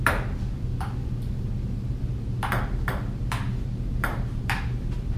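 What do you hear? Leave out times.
Table tennis ball clicking off paddles and table.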